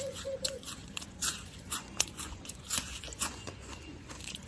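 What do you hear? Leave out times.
A Nestlé Munch chocolate-coated wafer bar crunching as it is bitten and chewed, many irregular crisp crunches.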